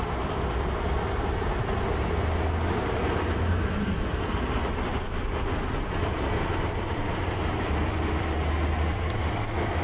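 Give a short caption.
A heavy vehicle's engine running steadily, with a deep hum under a rushing noise. This is most likely an engine sound laid over the footage, since pushed toy trucks make no such sound.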